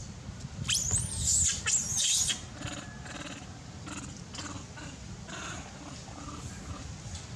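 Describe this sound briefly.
Macaques screaming.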